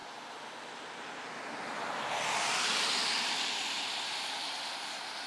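A vehicle passing by: a rushing tyre hiss that swells smoothly to a peak about two and a half seconds in and then fades away.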